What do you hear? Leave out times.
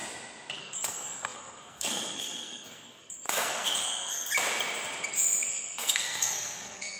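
Badminton rally: rackets striking the shuttlecock in a quick run of sharp hits, with shoes squeaking on the court floor, echoing in a large hall.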